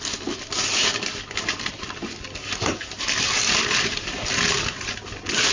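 Cardboard cake box being opened: the lid scrapes and rustles against the box in several noisy surges, with a sharp knock about two and a half seconds in.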